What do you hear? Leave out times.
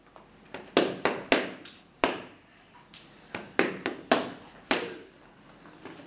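Boxing gloves striking focus mitts in short punch combinations: sharp slaps of one to four punches at a time, around twenty in all.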